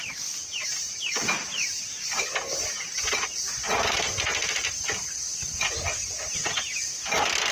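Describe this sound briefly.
Motorcycle being kick-started: the kick lever is stamped down several times with ratcheting clicks and rattles.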